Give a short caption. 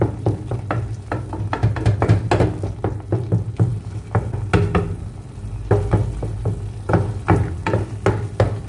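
Eggplant, tomato paste and egg frying in oil in a pan, sizzling softly.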